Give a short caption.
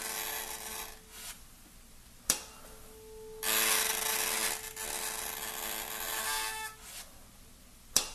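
A 440 Hz tuning fork rings a steady tone while held in weak contact with a strip of paper, which buzzes against the prongs with a hissy rattle. This is the paper-contact setup meant to bring out an undertone below the fork's pitch.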